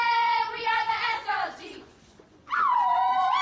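Women's voices singing or calling out two long held notes. The first is held steady for almost two seconds; after a short pause the second comes, dipping and then rising in pitch before it stops.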